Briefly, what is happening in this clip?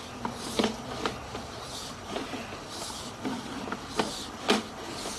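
Sewer inspection camera being pulled back through the drain line.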